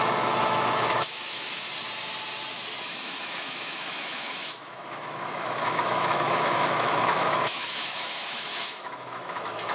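Compressed-air blow gun hissing in two blasts, blowing aluminum chips away from the cut: a long one of about three and a half seconds starting about a second in, and a shorter one near the end. Around and between the blasts, a Bridgeport milling machine runs with a steady whine as a three-flute end mill cuts a flat seat into an aluminum cylinder head.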